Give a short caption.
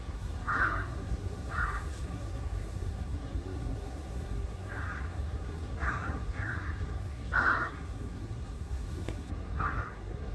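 Crows cawing repeatedly, about nine short caws in loose groups, over a steady low hum.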